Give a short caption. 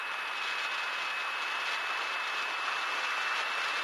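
Electric pusher motor and propeller of a Bixler 1.1 foam model plane, heard from its onboard camera in cruise: a steady high whine that wavers slightly in pitch as the throttle shifts, over a constant rush of wind.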